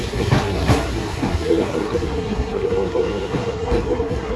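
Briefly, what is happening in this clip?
Tokyu 7000 series electric train pulling out: a motor whine rises in pitch as it gathers speed, and its wheels clack over rail joints.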